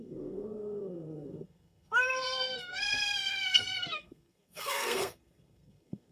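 Domestic cat yowling: two drawn-out, wavering calls about one and a half to three and a half seconds in, after a fainter, lower call. A short burst of noise follows about four and a half seconds in.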